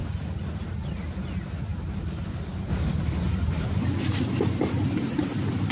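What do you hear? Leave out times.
Fire of dry leaves and twigs crackling with sparse sharp snaps over a steady rustle.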